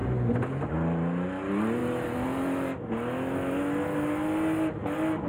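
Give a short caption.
Rear-wheel-drive stock car's engine heard from inside the cabin, revving hard on a dirt track.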